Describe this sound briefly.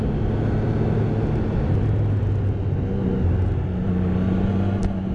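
Triumph Speed Triple 1050's inline three-cylinder engine, fitted with an Arrow exhaust, running at a steady cruise while the bike is ridden.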